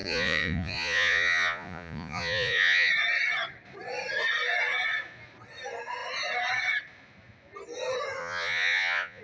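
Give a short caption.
Domestic pigs squealing loudly as they are grabbed and handled, in about seven long, shrill cries in a row with short breaks between them: the distress squeals of pigs being caught.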